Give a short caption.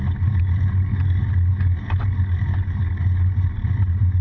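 Steady low rumble of wind and road vibration picked up by a bicycle-mounted GoPro HERO-960 while riding along a street.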